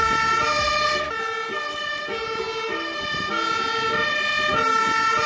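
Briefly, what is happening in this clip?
Fire engine's two-tone siren sounding, switching steadily back and forth between a high and a low note.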